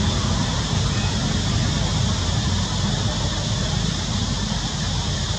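Steady outdoor ambience: a low rumble under a constant high hiss, with no distinct events.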